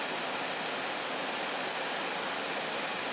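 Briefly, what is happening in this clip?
Steady rushing noise with no change in level and no bird calls or other distinct sounds.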